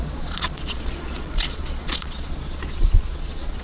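A person chewing a piece of chicken wing with the mouth open to a close microphone: faint wet mouth clicks and smacks, a few sharper ones, and a dull low thump about three seconds in.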